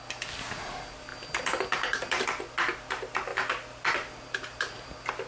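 Computer keyboard being typed on: a few key taps, then a quick, uneven run of keystrokes from about a second in, as a password is entered.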